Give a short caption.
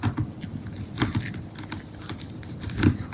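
Gloved hands fitting a laptop SSD's metal shield back over the drive.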